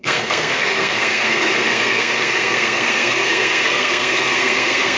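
Countertop blender with a stainless-steel jar switched on about a quarter second in and running steadily at full speed, crushing ice into the liquid cocktail mix.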